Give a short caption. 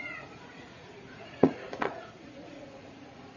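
A cat meowing.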